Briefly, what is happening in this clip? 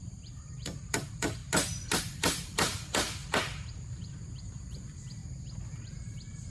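Steel hammer driving nails into wooden poles.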